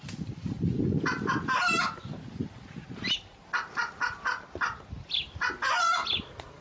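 Wild chicken clucking and cackling: a longer loud cackle about two seconds in and another near the end, with a quick run of about six clucks between them. Dry leaves and brush rustle low underneath during the first half.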